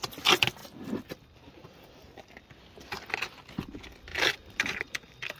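Wet stones and shell grit clinking and scraping in short, irregular bursts as they are shifted among rocks with a wooden stick.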